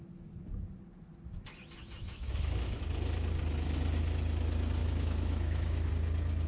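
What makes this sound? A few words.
diesel engine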